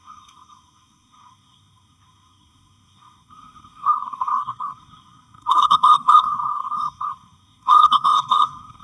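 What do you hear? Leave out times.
Caged zebra doves (perkutut) cooing back and forth, about a dozen short phrases of rapid coos, a few of them much louder than the rest.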